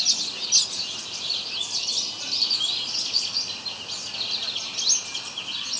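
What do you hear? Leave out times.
Several songbirds chirping and trilling again and again over a steady outdoor background hiss.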